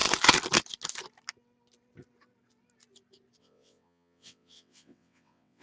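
Foil wrapper of a trading-card pack being torn open and crinkled, loudest in the first second or so. After that come a few faint clicks and slides as the cards are handled.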